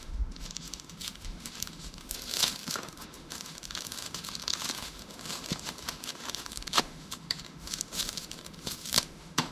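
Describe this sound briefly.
Irregular scraping, clicking and crunching of hand tools working on a sewing machine's casing and internal parts as it is taken apart.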